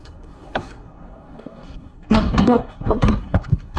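Metal clanks and knocks from a lorry trailer's rear door locking bars being worked by hand, with a few single clicks at first and a loud run of clanks about two seconds in.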